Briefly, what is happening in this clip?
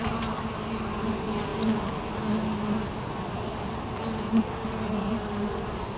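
Honeybee colony in an opened hive, a steady low hum of many bees with its main pitch around 200 Hz.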